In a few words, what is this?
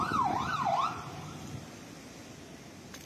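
siren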